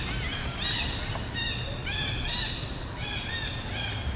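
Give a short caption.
A dense chorus of high-pitched animal calls, many short chirping calls repeating rapidly and overlapping, over a low rumble.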